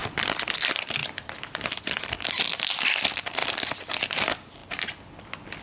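Trading card booster pack's foil wrapper being torn open and crinkled: a run of crackling rustles that dies down about four and a half seconds in.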